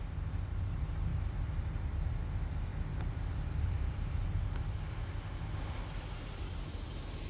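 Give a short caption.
Steady road noise inside a moving car on a wet, slushy highway: a low rumble of engine and tyres under a constant hiss of tyres on the wet road.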